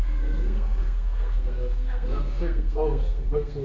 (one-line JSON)
{"title": "lippstadt, helle halle, in front of weapon store", "description": "grandpa and grandchild talking in front of a weapon store in a narrow cobble stone road\nsoundmap nrw - social ambiences and topographic field recordings", "latitude": "51.68", "longitude": "8.34", "altitude": "80", "timezone": "Europe/Berlin"}